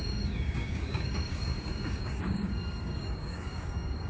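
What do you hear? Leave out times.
Freight train of covered hopper cars rolling past at close range: a steady rumble of steel wheels on rail with scattered clanks and knocks.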